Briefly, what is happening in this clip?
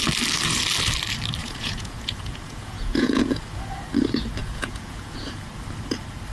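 Hard, half-popped roasted corn kernels crackling: a low bump.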